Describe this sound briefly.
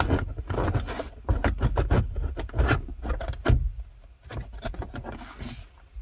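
Hard plastic centre-console cover around a VW Polo Mk4's handbrake lever being worked into place by hand: irregular rattling and scraping of plastic, broken by several sharp clicks as the cover is pushed down and its clips snap home.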